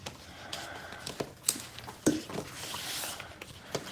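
Heat transfer vinyl being weeded by hand: excess vinyl peeling off the carrier sheet and the scraps crinkling, faint, with a few light ticks and a soft rustle about three seconds in.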